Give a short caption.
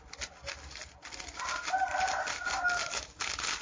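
Small plastic condiment sachet of fried shallots crinkling and rustling as it is shaken and squeezed over a bowl of instant noodles, the flakes pattering out.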